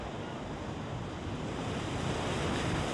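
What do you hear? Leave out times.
Sea waves breaking and washing over large shoreline boulders.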